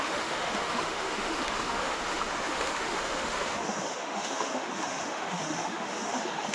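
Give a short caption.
River water rushing and babbling steadily over rocks.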